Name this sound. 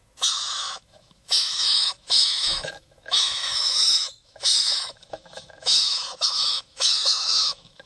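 lory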